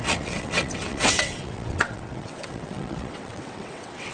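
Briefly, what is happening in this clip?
Hand saw cutting through wood in quick, even back-and-forth strokes.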